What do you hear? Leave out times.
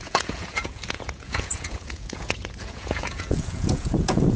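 A bonfire of branches crackling.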